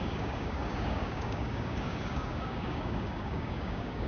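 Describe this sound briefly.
Busy city street traffic: cars and buses passing in a steady wash of noise.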